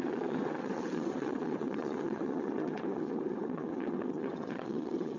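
Distant fireworks display heard as a steady low rolling rumble, with a few faint sharper cracks about three seconds in and again near five.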